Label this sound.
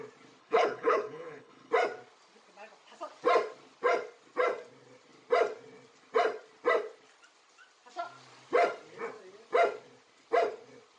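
dog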